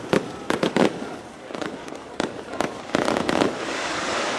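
Fireworks display: aerial shells bursting in quick succession, with several sharp bangs in the first three seconds. About three seconds in, a dense, continuous crackle of glittering crackling stars takes over.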